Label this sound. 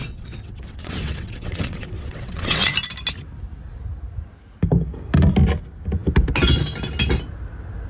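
breaking glass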